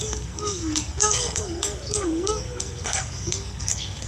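Short rasping strokes of a hand tool worked along a chainsaw chain's cutters, several at uneven intervals, with bird calls wavering in pitch in the background.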